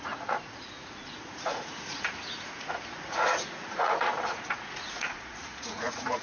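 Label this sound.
aluminium foil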